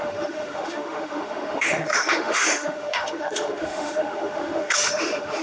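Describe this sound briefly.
Close-up eating sounds of a person eating snail curry by hand.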